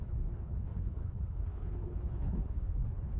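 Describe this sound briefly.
Wind buffeting the microphone over a steady low rumble of a vehicle on the move.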